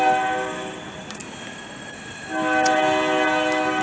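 Freight locomotive's air horn sounding a chord of several notes: a short blast of about a second, then after a pause of a second and a half, a long blast that is still going at the end, over a low train rumble.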